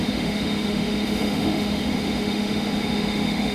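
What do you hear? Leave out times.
A steady low machine hum, such as a room appliance's motor, with faint steady whining tones above it.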